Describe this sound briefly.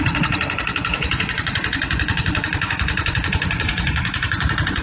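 A two-wheel hand tractor's single-cylinder diesel engine chugging steadily with an even, rapid beat while it pulls its steel cage wheels through a flooded rice paddy.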